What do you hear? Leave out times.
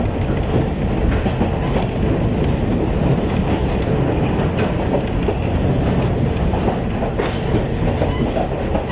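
Diesel railcar running along the line, heard from inside the passenger cabin as a steady rumble of engine and wheels on the rails.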